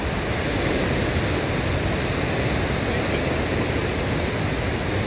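Steady outdoor rushing noise with no distinct sound event standing out.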